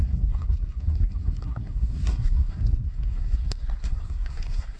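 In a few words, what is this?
wind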